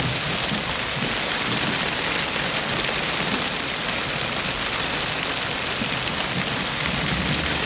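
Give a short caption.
Steady heavy rain falling, an even hiss without breaks.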